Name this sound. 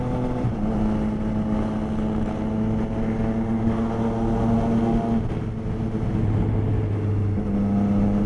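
motorcycle engine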